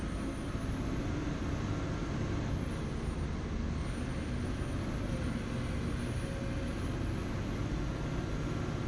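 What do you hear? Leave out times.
A 2016 Caterpillar 972M wheel loader's six-cylinder diesel engine running steadily while the lift arms lower the bucket, with a faint high whine that drifts up and down above the engine.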